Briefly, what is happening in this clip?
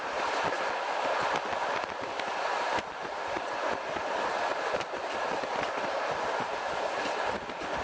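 Passenger train running at speed.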